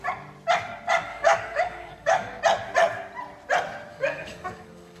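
A puppy yapping: about a dozen short, high barks in quick succession, roughly two a second.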